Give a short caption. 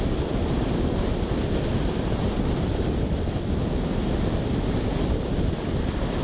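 KTM Duke motorcycle with an Akrapovic exhaust under way.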